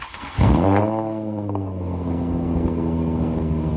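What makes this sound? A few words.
car engine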